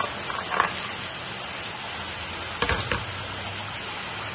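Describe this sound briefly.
Pan of crab broth boiling, a steady bubbling hiss.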